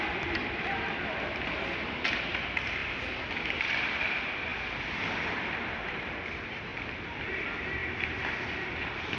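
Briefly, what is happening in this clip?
Ice hockey game sound from the stands: indistinct voices of players and spectators over the rink's ambience.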